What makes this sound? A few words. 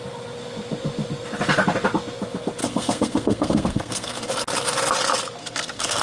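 clicks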